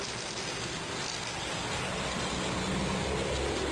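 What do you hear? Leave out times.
HO scale model freight train running past: a steady rolling rumble and rattle from the cars and locomotive on the track, with a low hum.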